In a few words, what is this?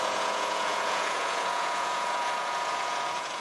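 model airplane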